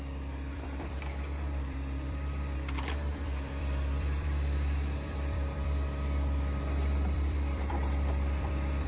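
Hyundai 160 excavator's diesel engine running steadily at close range, getting somewhat louder partway through as the arm and magnet attachment work. Two short clicks stand out, one about a third of the way in and one near the end.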